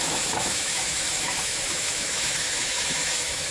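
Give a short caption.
Indian mackerel pieces sizzling steadily in hot oil in a nonstick frying pan as they are turned over with a spatula, with a few light knocks.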